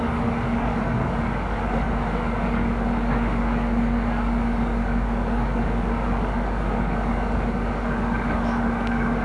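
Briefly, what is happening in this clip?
Cabin noise inside a moving electric airport-rail-link train: a steady rumble of wheels on track with a constant hum running underneath, and a few faint clicks.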